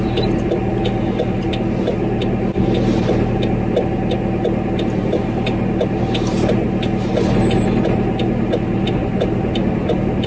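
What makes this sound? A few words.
ticking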